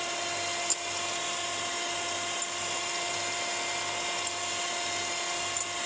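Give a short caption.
Electric hand mixer running at a steady speed, its twin beaters whipping egg whites into meringue in a glass bowl. The motor makes a constant whine, with a few sharp clicks scattered through it.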